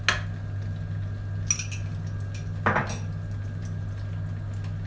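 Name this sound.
cooking utensils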